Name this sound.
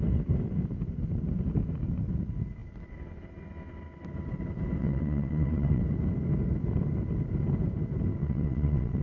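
wind rumble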